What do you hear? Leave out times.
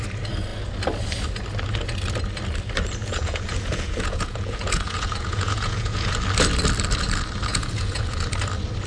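Gravel bike rolling along a gravel track: steady tyre noise and crunching over a deep rumble, with scattered clicks and rattles.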